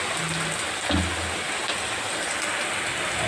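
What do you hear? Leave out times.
Onions, curry leaves and green chillies sizzling in hot oil in a kadai while being sautéed to brown: a steady crackling hiss with scattered small pops.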